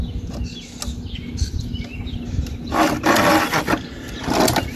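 A 5/8-inch threaded steel axle rod sliding through a PVC pipe spacer in a plastic milk crate. It makes scattered clicks and scrapes, with a longer scrape about three seconds in and a shorter one near the end.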